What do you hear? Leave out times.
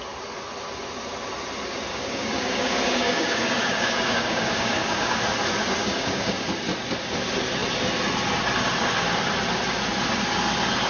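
CrossCountry Voyager diesel multiple unit approaching and running through the station at speed.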